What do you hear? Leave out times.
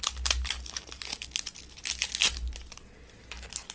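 Foil wrapper of a Pokémon TCG Burning Shadows booster pack crinkling and tearing as it is opened by hand, with dense crackles and low handling thumps.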